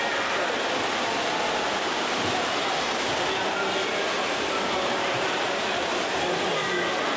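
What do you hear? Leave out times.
Steady wash of splashing water and spectators' voices in an indoor swimming-pool hall during a race.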